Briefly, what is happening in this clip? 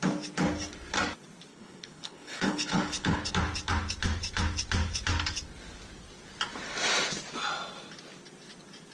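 A hammer tapping a screwdriver driven into a Jeep transfer case output seal to knock the leaking seal out.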